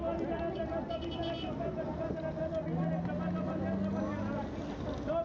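Busy city street: many voices talking over one another, with a vehicle engine rising in pitch for a couple of seconds about two and a half seconds in as minibus traffic passes.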